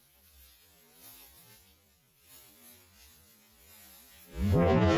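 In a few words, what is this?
goat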